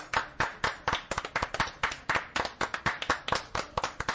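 A small group of children clapping their hands, many quick overlapping claps.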